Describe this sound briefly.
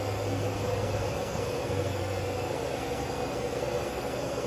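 Haas CNC vertical machining center cutting under program control: the spindle turns an end mill along a shallow rectangular pass while flood coolant sprays over the tool and workpiece. Steady machine noise with a constant hum.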